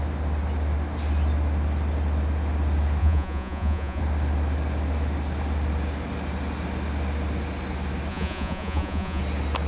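Steady low rumble of an LIRR diesel locomotive running at the station, with one sharp click near the end.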